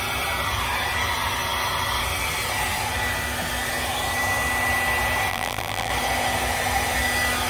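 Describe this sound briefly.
Handheld hair dryer running steadily, blowing wet acrylic paint across a canvas: a rush of air with a thin high whine over it.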